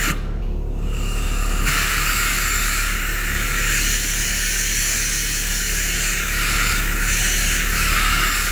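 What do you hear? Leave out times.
Compressed air hissing from an air line.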